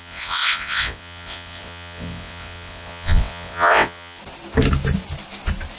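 Scattered clicks, rustles and soft knocks of raw shrimp being handled in bowls and slid from a ceramic dish into a glass blender jug, with a sharp pair of clicks about half a second in and a cluster of knocks about four and a half seconds in.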